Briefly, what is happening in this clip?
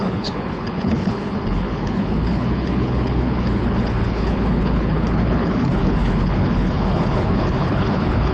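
Car interior.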